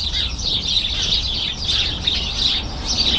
A recording of the flock of house sparrows that congregate in a large honeysuckle that sprawls over a brick shed at the rear of the cottages. A tawny owls calls, the geese occasionally honk at the top of the garden and the blue and great tits squabble on the feeders